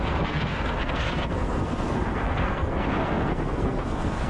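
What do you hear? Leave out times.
Loud, steady rushing of water and a rider sliding down an enclosed waterslide tube.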